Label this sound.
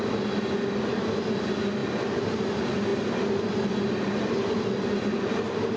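freight train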